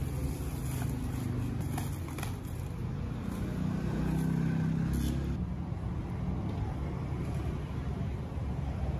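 Steady low mechanical rumble, like an engine running nearby, swelling for a moment about four and a half seconds in. A few faint light clicks sound over it.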